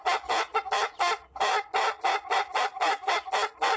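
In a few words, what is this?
rooster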